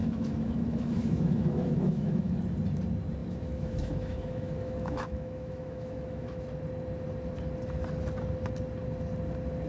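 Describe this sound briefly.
Inside the cab of an ÖBB 1016 electric locomotive running along the line: a steady low rumble of the running train with a steady tone above it, and a few sharp clicks now and then.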